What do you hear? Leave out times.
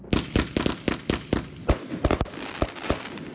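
Firecrackers and fireworks going off.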